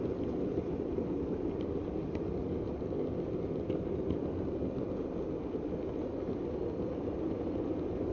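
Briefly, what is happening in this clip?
A model diesel multiple unit running along the track, heard from on board.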